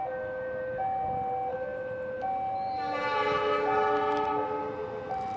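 Two-tone level-crossing warning alarm alternating steadily between a lower and a higher note. About three seconds in, an approaching diesel locomotive's horn sounds a chord of several notes for about a second and a half over it.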